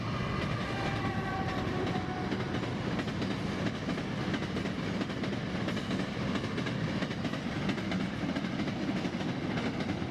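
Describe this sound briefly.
Freight train passing close by.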